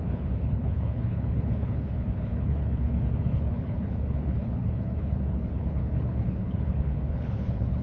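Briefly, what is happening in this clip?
A steady, low engine rumble.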